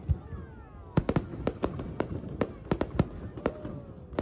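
Aerial fireworks display: a rapid, irregular string of sharp bangs from shells bursting overhead, about a dozen in under five seconds.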